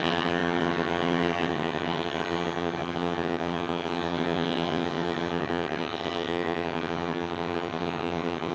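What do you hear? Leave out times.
Jet airliner engines running at an airport.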